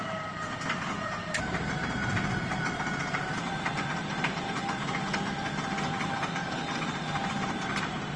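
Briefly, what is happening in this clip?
Electric walk-behind pallet stacker moving a heavy load: its motor whines in several steady tones over a low hum.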